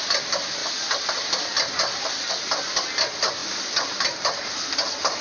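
Noodles and greens stir-frying in a wok: a metal spatula scrapes and clanks against the wok about three or four times a second over a steady sizzling hiss.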